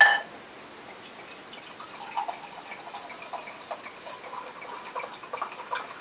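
Beer being poured from a bottle into a glass chalice: a brief clink near the start, then faint gurgling and splashing as the beer fills the glass.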